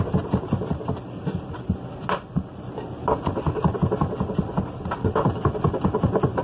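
Kitchen knife slicing portabella mushrooms on a cutting board: a quick, steady run of knife strokes tapping the board, about four a second, with two louder, sharper knocks around the middle.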